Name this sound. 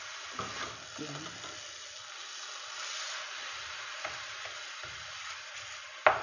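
frying meat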